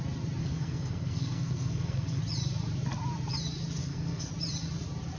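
Short high-pitched chirps, each dipping then levelling off, repeating about once a second over a steady low hum.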